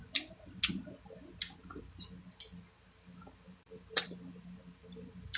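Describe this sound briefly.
Close-miked wet chewing and mouth smacks of someone eating grilled fish and rice by hand: scattered sharp clicks, about nine of them.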